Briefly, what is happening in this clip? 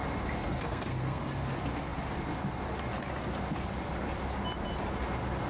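Bus engine running with a steady low hum under continuous noise, and a few light knocks.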